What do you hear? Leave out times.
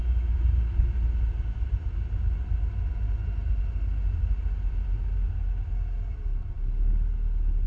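A car driving slowly along a street: a steady low rumble of engine and road noise.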